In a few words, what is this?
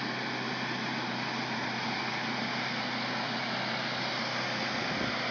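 jeep engine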